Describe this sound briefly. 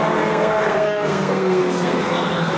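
Several four-cylinder pro-stock race car engines running around the oval, their pitch rising and falling over and over as the cars pass and go through the turns.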